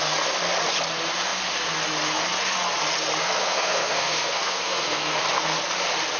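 Steady din of concrete-placing machinery, a truck-mounted boom pump and a poker vibrator, running during a pour. A low hum steps up and down in pitch about once a second over a broad rushing noise.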